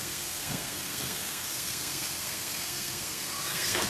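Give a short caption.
Pneumatic bottle leak tester on an extrusion blow molding line: a steady hiss of compressed air.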